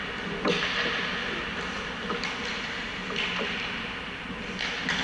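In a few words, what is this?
ice skates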